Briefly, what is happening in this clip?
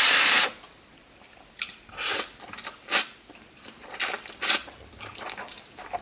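A person eating a mouthful of instant ramen noodles: slurping and chewing in irregular short bursts with pauses between.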